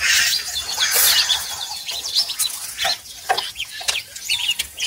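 A group of ducklings softly peeping while they forage: many short, high cheeps, with a faint rustle of dry ground and vegetation in the first second or so.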